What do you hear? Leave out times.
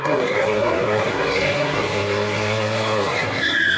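High-performance car engines accelerating hard: the engine note climbs steeply, drops briefly and climbs again several times as the cars shift up through the gears.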